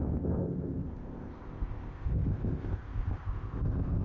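Wind buffeting the microphone, a low uneven rumble that rises and falls in gusts, with a few light knocks.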